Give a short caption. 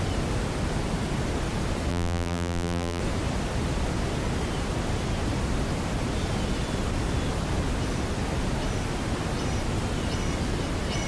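A steady, even hiss of noise, like rushing water.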